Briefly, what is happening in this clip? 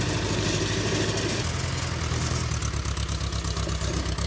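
John Deere 2120 tractor's diesel engine running steadily while the front loader pushes dirt.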